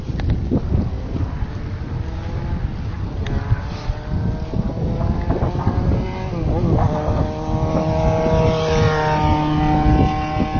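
Wind buffeting the microphone of a bicycle-mounted camera while riding, with a few short knocks early on. A steady pitched hum of unclear source joins about four seconds in and fades near the end.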